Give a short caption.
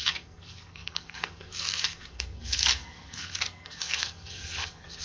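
Pages of a paper Bible being leafed through to find the next passage.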